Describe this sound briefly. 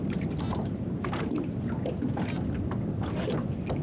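Small fishing boat sitting on the water, with water lapping at the hull and many light knocks and clicks against it.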